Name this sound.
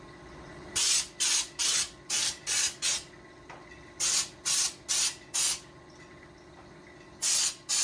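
spray bottle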